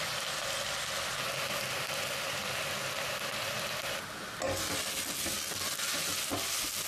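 Sliced onions sizzling in hot fat in a stainless steel pot as they caramelize. A little past halfway a sharp knock is followed by louder sizzling and the strokes of a spatula stirring and scraping the pot.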